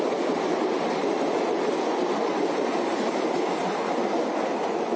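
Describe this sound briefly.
A long rake of express-train passenger coaches passing a station platform at speed without stopping, wheels running over the rails in a steady loud rush.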